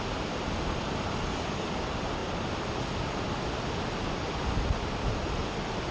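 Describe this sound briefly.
Continuous rushing of Lava Falls, a big whitewater rapid on the Colorado River, as a steady even noise, with wind buffeting the microphone in a few short low gusts.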